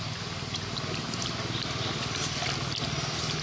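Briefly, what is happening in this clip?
An engine running steadily with a low hum that slowly grows louder, with a few faint clicks over it.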